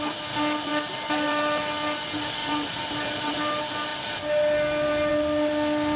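CNC router spindle whining as its bit carves a relief pattern into wood, over a hiss of cutting. The whine breaks off briefly several times, then holds steady and a little louder from about four and a half seconds in.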